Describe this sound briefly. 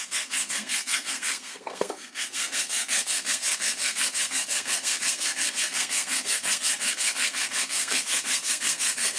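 Sandpaper rubbed by hand in quick, even back-and-forth strokes over the planked wooden hull of a model ship.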